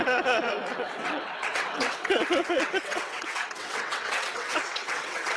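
Conference audience laughing and calling out, then breaking into applause that carries on to the end, with many hands clapping.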